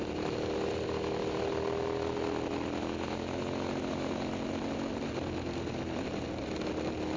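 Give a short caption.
KTM 990 SMT's V-twin engine running through a LeoVince exhaust while the bike is ridden.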